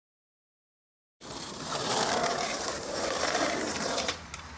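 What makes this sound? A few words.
skateboard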